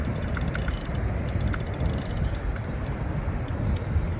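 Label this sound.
fishing reel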